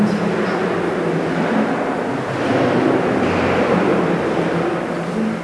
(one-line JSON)
{"title": "Audun-le-Tiche, France - Flooded tunnel", "date": "2015-10-24 07:40:00", "description": "Exploring a flooded tunnel. We are trying to reach another district, but it's impossible because it's totally flooded.", "latitude": "49.45", "longitude": "5.95", "altitude": "407", "timezone": "Europe/Paris"}